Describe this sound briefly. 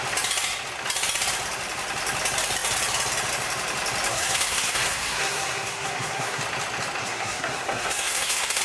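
Gardner 3LW three-cylinder marine diesel engine running steadily, just after starting up.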